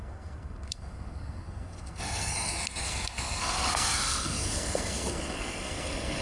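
A sharp click about a second in, then a steady hiss of a pyrotechnic smoke bomb burning after ignition, with a few sharp crackles in its first couple of seconds.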